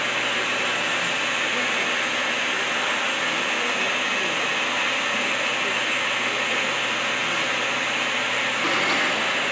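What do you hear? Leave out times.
CNC threading machine running: a steady motor hum and whir.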